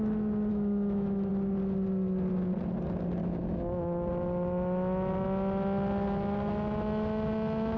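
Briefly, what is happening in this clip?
Sport motorcycle engine heard from a camera on the bike's tail, at speed on a racetrack with wind rush.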